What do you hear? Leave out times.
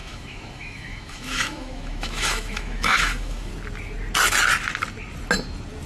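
Small garden trowel scooping and stirring potting soil in a rust-stained metal tray: irregular short scrapes, the blade now and then grating and clinking on the tray.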